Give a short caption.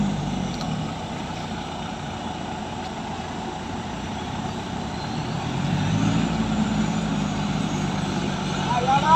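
Lifted off-road pickup's engine revving up and easing off again and again as the truck crawls through mud and tall grass on big mud tyres.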